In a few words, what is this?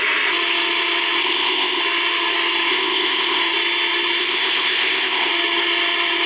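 electric mixer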